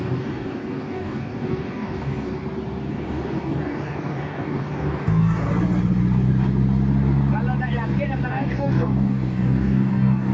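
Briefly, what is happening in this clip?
Heavy vehicles' diesel engines running at low speed through a tight hairpin bend.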